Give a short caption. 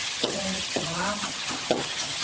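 Chopped onion, tomato and ginger-garlic sautéing in oil in a kadai, sizzling steadily, while a perforated steel ladle stirs them and scrapes against the pan.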